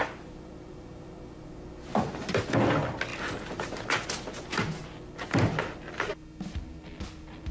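A series of loud thumps and bangs, like objects knocked and slammed on furniture: one sharp hit at the start, a cluster about two seconds in, then single knocks spaced through the middle of the stretch.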